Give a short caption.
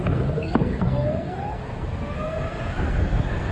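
Onboard go-kart motor whining, its pitch rising as the kart accelerates and dropping off into the turns, over and over, over a steady rumble of tyres and wind.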